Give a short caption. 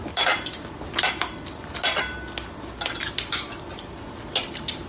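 Metal spoon clinking and scraping against a ceramic dinner plate, scooping up leftover food.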